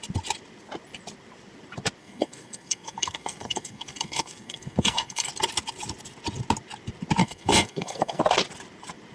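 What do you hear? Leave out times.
Hands handling the Work Sharp sharpener's plastic belt guide and the paper beneath it, with the motor off.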